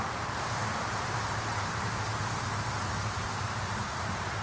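Black Cat jumbo smoke bomb burning with a steady hiss, with a low rumble underneath.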